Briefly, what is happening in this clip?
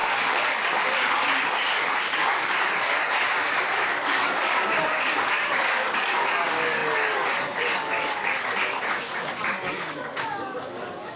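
An audience applauding steadily, a dense continuous clapping throughout.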